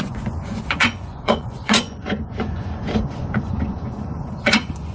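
Sharp metallic clicks and taps from hand tools working the bolts of an aftermarket steel jacking rail up under the car. Three strong clicks come about half a second apart a second in, then lighter ticks, and one more strong click near the end.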